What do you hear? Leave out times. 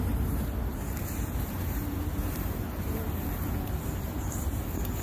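Steady outdoor background noise: a low, fluctuating rumble with a faint high hiss, with no distinct events standing out.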